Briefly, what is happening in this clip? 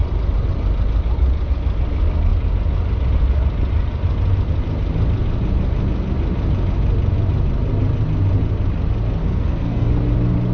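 Car driving through city streets: steady road and engine rumble.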